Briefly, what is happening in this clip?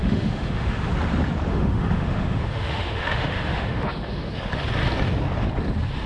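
Wind rushing over the microphone of a skier going downhill.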